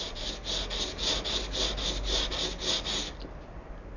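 Chip carving knife blade rubbed rapidly back and forth on 400-grit sandpaper over a glass tile while being sharpened, about five scrapes a second. The strokes stop a little over three seconds in.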